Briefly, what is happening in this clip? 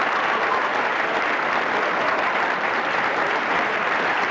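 Applause, steady and even.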